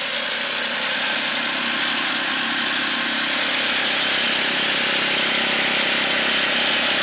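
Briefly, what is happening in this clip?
Small gasoline engine of a home-built robotic lawnmower running steadily, its cutting head working through long, wet grass.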